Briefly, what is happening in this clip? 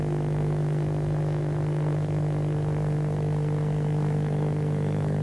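Steady electrical mains hum with several overtones over a faint hiss, unchanging throughout: hum on the soundtrack of the recording, not a sound from the scene.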